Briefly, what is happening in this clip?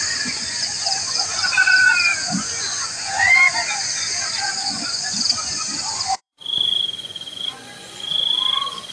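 Insects chirring steadily with scattered bird calls.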